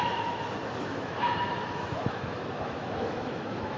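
A dog giving two short, high yaps a little over a second apart, over a background murmur of voices in a hall.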